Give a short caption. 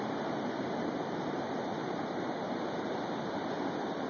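Ocean surf breaking on a sandy beach, a steady rush of waves without pauses.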